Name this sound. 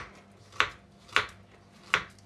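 kitchen utensils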